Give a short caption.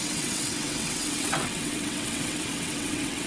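Woodworking machinery running steadily.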